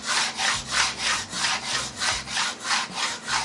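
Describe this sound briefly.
A steel square's edge rubbed quickly back and forth along a steel tube lying on a steel table, scribing a faint centre line onto the tube.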